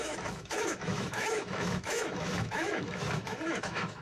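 A window roller shutter being lowered, its slats running down in one continuous rough noise that stops near the end.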